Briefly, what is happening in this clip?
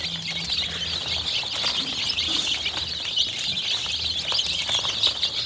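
A brooder full of young chicks peeping continuously, many high chirps overlapping.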